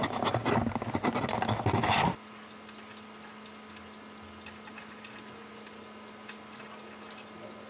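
A pointed tool scratching and clicking rapidly against a cardboard box top, cutting off abruptly about two seconds in. After that there are only faint, scattered light ticks over a steady low hum.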